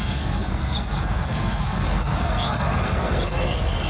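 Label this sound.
bulbul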